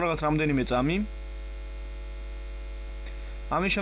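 Steady low electrical mains hum on the recording. A man's voice is heard briefly in the first second and again near the end.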